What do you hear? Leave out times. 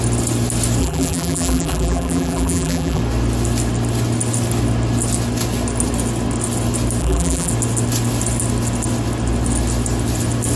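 Light rustling and small scattered clicks from a cat wand toy with tinsel streamers and beads being waved and batted, over a steady low hum.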